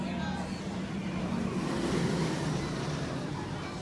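Mako steel roller coaster train rumbling along its track, swelling to its loudest about halfway through and then easing off, over crowd chatter.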